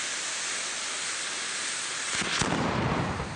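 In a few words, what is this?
fireworks fountain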